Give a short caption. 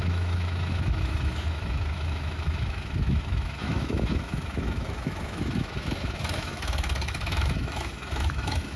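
Sonalika 750 tractor's diesel engine running under a loaded tipping trailer, its revs swelling and falling in several surges.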